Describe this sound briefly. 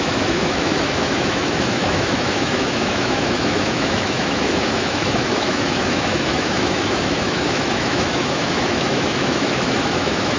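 Running water rushing steadily, as from a stream or floodwater.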